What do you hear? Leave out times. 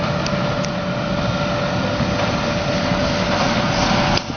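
A 1951 GMC pickup truck's engine running and driving off.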